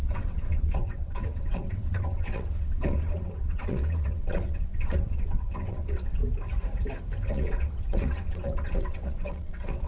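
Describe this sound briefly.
Water lapping and slapping against the aluminum hull of a drifting Willie boat, a continuous run of small irregular splashes, over a steady low rumble of wind on the microphone.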